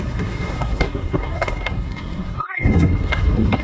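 Skateboard wheels rolling on concrete, with a few sharp clacks. About two and a half seconds in the sound cuts off suddenly, two brief beeps follow, and then a louder low rumble takes over.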